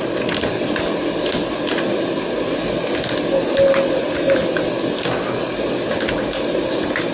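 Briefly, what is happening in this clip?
Computer keyboard keys clicking irregularly, singly and in quick runs, as a game is played from the keyboard. A few brief faint tones sound now and then under the clicks.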